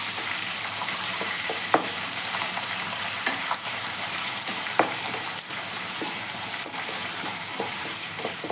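Green chillies and curry leaves sizzling in hot oil in an aluminium kadai, stirred with a metal spatula that scrapes and clicks against the pan now and then. The sound breaks off for a moment near the end.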